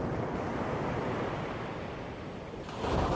Chenggong Township, Taiwan - Sound of the waves
Sound of the waves, In the beach, Very hot weather
Zoom H2n MS+ XY
Taitung County, Taiwan